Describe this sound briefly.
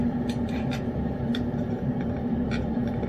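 A knife scooping tuna fillet and broth out of a small metal cat-food can: soft wet squishes and light clicks of the blade against the can.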